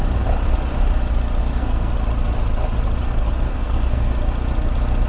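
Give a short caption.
Motorcycle engine running steadily as the bike rides a wet clay dirt road.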